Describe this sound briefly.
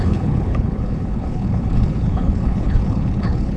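Steady low rumble of wind buffeting a bike-mounted camera microphone while the bicycle rolls over brick pavers, with faint scattered clicks and rattles.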